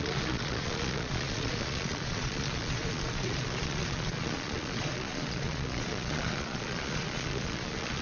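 A motor boat under way: the engine's steady low hum under water rushing and churning along the hull and wake.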